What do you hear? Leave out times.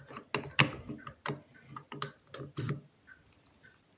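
Plastic film reels being handled and pushed onto the reel arms of a film projector: faint scattered clicks, taps and scraping in short bursts with quiet pauses between. The projector is not running.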